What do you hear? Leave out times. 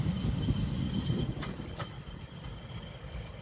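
Passenger train of coaches rolling past on jointed track: a low rumble that builds as it passes, wheels clicking over the rail joints, and a thin high wheel squeal that slowly falls in pitch.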